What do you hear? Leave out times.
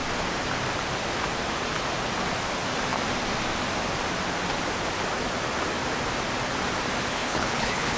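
Rushing river water.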